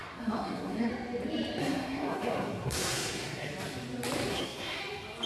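Badminton rackets striking a shuttlecock: two sharp hits, about three seconds in and again just over a second later, echoing in a large hall over steady talk.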